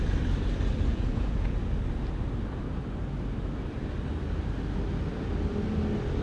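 City road traffic at an intersection: cars and a bus driving past, a steady low rumble of engines and tyres. It grows louder near the end as a heavier engine draws closer.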